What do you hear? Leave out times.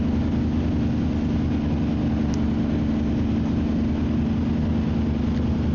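Boat engine running at a steady speed, an even drone that holds one pitch.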